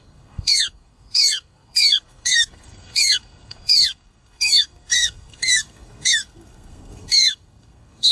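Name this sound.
shikra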